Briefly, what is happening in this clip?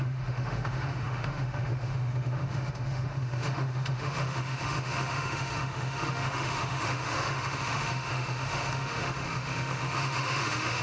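Race car engine running steadily at speed, heard from inside the caged cockpit.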